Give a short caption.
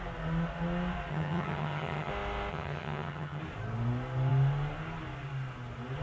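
Car engine revving up and down over and over.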